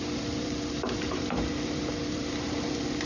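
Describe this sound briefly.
Plastic measuring cup scooping and ladling baked beans in a glass baking dish: scattered light clicks and taps of the cup against the dish and the wet beans, a few at a time with pauses between, over a steady faint hum.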